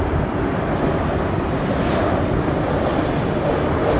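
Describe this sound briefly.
Jet airliner engines.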